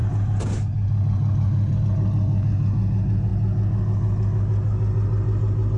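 Chrysler 300C's 5.7 L Hemi V8 idling steadily, heard at the tailpipe through newly fitted stainless long-tube headers. There is a brief tap about half a second in.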